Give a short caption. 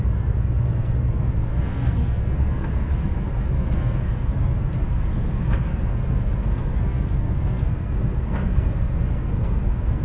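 Steady low engine drone and road noise inside the cab of a heavy vehicle on the move, with scattered small clicks and rattles.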